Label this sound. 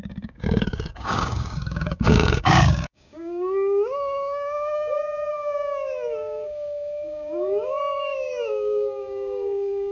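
animals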